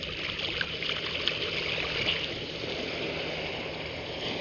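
Shallow ocean surf washing and fizzing over the sand around a person's feet, with small splashes. It rushes strongest for the first couple of seconds, then eases.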